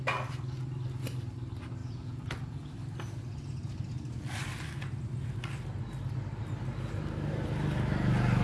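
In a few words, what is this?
motor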